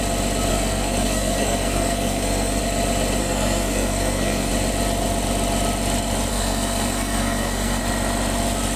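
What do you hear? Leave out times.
Multi-cylinder diesel engine of a piece of heavy equipment idling steadily. It smokes badly, which the owner puts down to a faulty injector.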